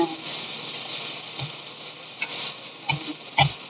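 Winged beans sautéing in a stainless steel pot with a steady sizzle, while a metal spoon stirs them and knocks against the pot four times.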